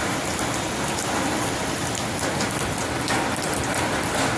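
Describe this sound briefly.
Rain falling on standing water: a steady, dense patter of drops, with many small individual splashes ticking through it.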